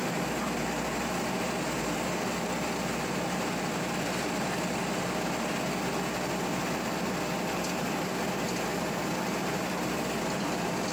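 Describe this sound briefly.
JCB backhoe loader's diesel engine running steadily at working revs while it loads with its front bucket, a continuous low drone.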